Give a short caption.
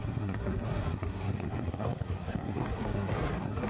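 DJI Phantom quadcopter's motors and propellers droning, heard from the GoPro mounted on it, with wind buffeting the microphone. The hum shifts in pitch now and then as the throttle changes, over a thin steady high whine.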